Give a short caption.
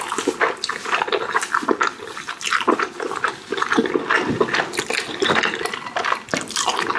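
A person slurping instant ramen noodles.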